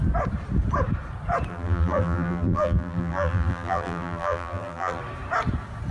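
German Shepherd barking steadily at the helper in the blind: the hold-and-bark of IPO protection work. A dozen short barks come evenly, just under two a second, each dropping slightly in pitch.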